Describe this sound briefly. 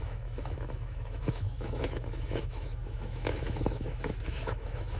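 Woven fabric rustling and brushing as hands turn a sewn tote bag right side out and smooth it, with scattered soft knocks, over a low steady hum.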